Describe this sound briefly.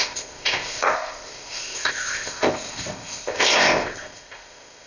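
A door being handled: a string of small clicks and knocks.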